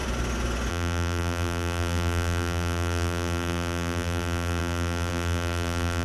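Steady hum and whir of a home-movie film projector running, with an even hiss and no other sound.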